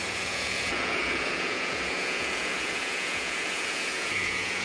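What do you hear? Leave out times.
Electric hand-blender chopper running steadily with a high whine as it grinds oats into flour.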